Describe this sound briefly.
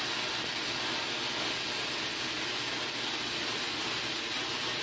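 Tesla coil discharging.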